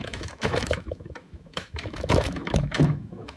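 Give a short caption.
Irregular thuds, clicks and rustling from a phone being handled and carried about during a Nerf battle, with occasional louder knocks.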